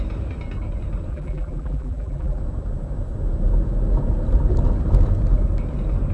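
Steady low rumble of a car driving, engine and road noise heard from inside the cabin, growing slightly louder in the second half.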